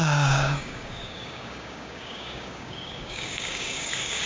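A person's drawn-out groan, falling in pitch, lasting under a second; it is the loudest thing here. A steady high hiss follows about three seconds later.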